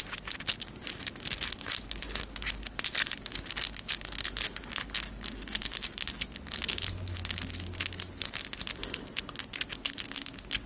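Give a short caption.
Long acrylic fingernails picking and scratching through hair close to the microphone, a dense fine crackling.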